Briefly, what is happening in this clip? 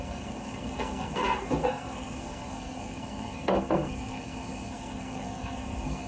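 Water running steadily from a kitchen tap into a pot, with a few knocks from the pot and kitchenware being handled.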